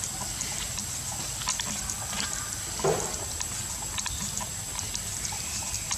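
A young long-tailed macaque eating corn on the cob: faint scattered clicks and crunches as it bites and chews kernels, with one louder sound about three seconds in.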